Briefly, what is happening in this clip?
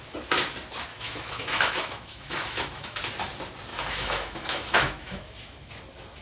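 Scattered rustles and knocks of desk work: paper handled, pages of a notebook turned and small objects moved on a desk, in irregular strokes with a few louder knocks.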